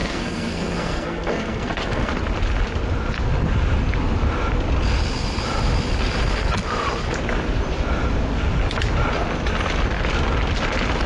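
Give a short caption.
Mountain bike riding along dirt singletrack: the tyres rolling over the trail and the bike rattling over bumps. A steady low rumble runs throughout.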